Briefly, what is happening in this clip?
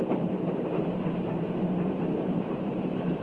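Chicago, Aurora and Elgin electric interurban car running along the track at speed: a steady rumble of steel wheels on rail with some clicking.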